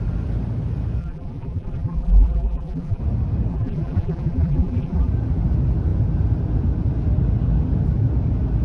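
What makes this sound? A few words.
wind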